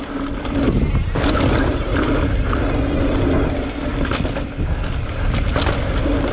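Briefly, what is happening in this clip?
Mountain bike riding fast down a dusty dirt trail: the tyres and frame rattle over the rough ground, and wind buffets the camera microphone, with a steady hum underneath.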